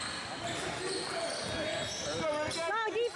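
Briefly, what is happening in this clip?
Basketball game on a hardwood court in a large gym: a ball being dribbled, with indistinct shouts from players and spectators echoing in the hall.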